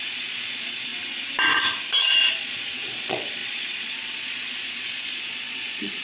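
A spoon clattering against a ceramic bowl in two short bursts about one and a half seconds in, then a light knock a second later, over a faint steady hiss.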